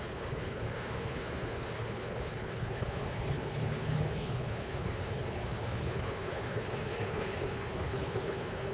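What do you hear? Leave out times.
A slow-moving ICE high-speed train rumbles steadily across the viaduct, mixed with city road traffic.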